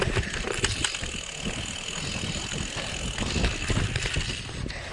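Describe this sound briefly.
Mountain bike ridden off-road: a steady rumble of tyres over rough ground with many small knocks and rattles, and wind on the microphone.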